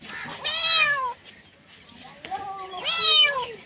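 Kitten meowing twice, each meow lasting about a second and falling in pitch.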